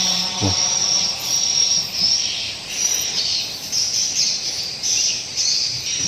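Insects chirping in repeated high-pitched pulses, about one to two a second.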